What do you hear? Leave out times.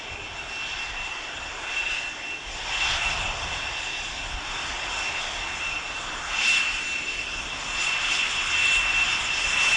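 CF-18 Hornet fighters taxiing, their twin jet engines running at low power: a steady jet rush with a high, unchanging turbine whistle.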